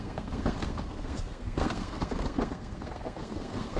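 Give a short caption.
Mountain bike riding down a trail: steady wind noise on the action camera's microphone and tyre rumble, with frequent sharp clattering knocks as the bike rattles over bumps.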